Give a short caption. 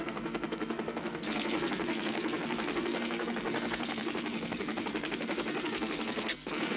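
Helicopter rotor and engine running steadily, a fast, even chopping over a low drone.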